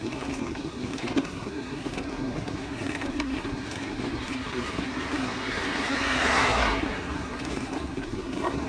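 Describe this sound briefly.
Steady ride noise from a bicycle-mounted camera: a constant hum with the rush of wind and tyres on asphalt.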